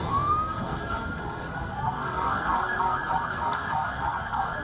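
Emergency vehicle siren: a long rising wail, then about two seconds in it switches to a fast up-and-down yelp of about three cycles a second, over a noisy street background.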